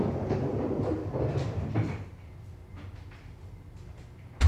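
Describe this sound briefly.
Off-screen knocking and rustling that fades out.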